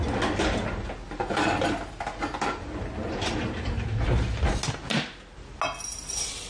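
Kitchen handling sounds on a granite countertop: a run of light clinks and knocks, with two sharp clacks a little past the middle. Then a soft steady hiss of dry rolled oats poured from a metal measuring cup into a ceramic mug.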